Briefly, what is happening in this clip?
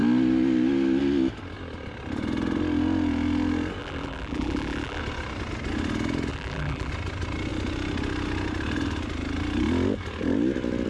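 KTM 300 EXC TPI two-stroke single-cylinder dirt bike engine running under constant throttle changes, revving up and falling back repeatedly as it picks its way over technical trail.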